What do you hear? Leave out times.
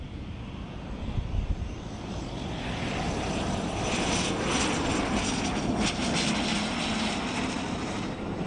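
Let L-410 Turbolet twin-turboprop engines and propellers running as the airplane rolls past on the runway.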